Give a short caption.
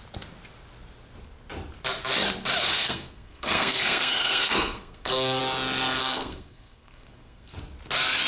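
Cordless drill driving screws into plywood in several short runs. In the two longest runs the motor's whine drops in pitch as it comes under load.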